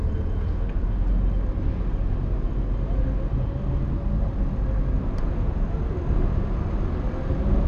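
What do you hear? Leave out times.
City street traffic heard from a moving electric scooter: a steady low rumble of wind and road noise, with the engine notes of passing vehicles rising and falling.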